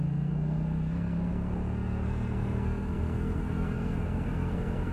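Yamaha MT-07's 689 cc parallel-twin engine running under way, its pitch rising a little over the first second or two, then holding steady.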